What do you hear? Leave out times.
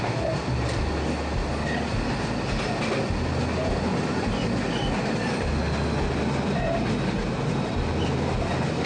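Running noise of a passenger train heard from inside the carriage: a steady rumble with clickety-clack from the wheels on the rails, and a few sharp metallic clinks scattered through it.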